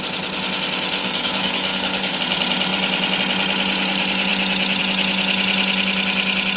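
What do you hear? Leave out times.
Wood lathe running while a McNaughton Center Saver curved coring blade cuts deep into a spinning bowl blank of dense wood.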